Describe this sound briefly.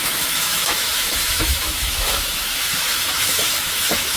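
Leafy greens sizzling in a frying pan over an open wood fire, a steady hiss with a few sharp clicks and knocks as they are stirred.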